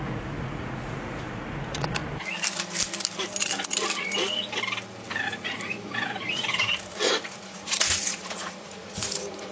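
A steady low hum for about two seconds, then a run of sharp metallic clicks and clinks as the thin steel panels of a folding camp wood stove are fitted together and set down. Short high chirps, like small birds, come in between the clicks.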